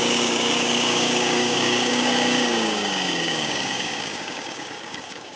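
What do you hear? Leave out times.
Briggs & Stratton engine of a walk-behind rotary lawn mower running at a steady speed while mowing.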